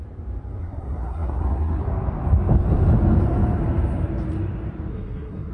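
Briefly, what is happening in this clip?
A passing vehicle's engine.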